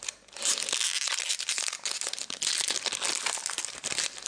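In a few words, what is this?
booster pack wrapper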